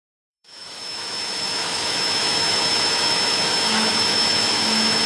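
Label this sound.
CNC mill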